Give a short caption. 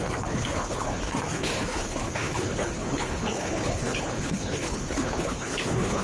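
A pig eating dry meal off a concrete floor: irregular small clicks and taps as it feeds, over a steady high hiss.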